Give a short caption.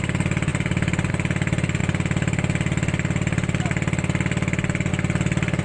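Towing motorboat's engine running steadily at speed: a low, even drone with a fast pulse, under a steady hiss.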